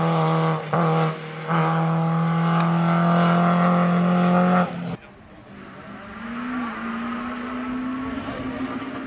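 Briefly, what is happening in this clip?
Renault Clio rally car's engine at full throttle on a gravel stage, revs climbing and dropping through the gear changes, with brief lifts of the throttle.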